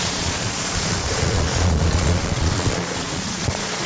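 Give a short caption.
Wind rushing over the microphone.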